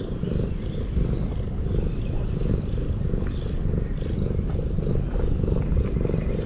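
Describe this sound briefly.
Ginger tabby cat purring steadily while being stroked, a low, fast-pulsing rumble close to the microphone.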